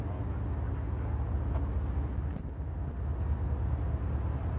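BNSF diesel locomotive approaching, its engine giving a steady low drone that grows a little louder as it comes in.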